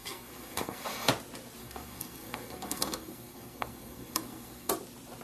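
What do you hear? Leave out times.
Small clicks and taps of fingers and tools working at the metal side bracket and screws of a laptop LCD panel.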